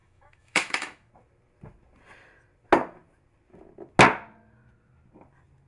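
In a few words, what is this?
falling objects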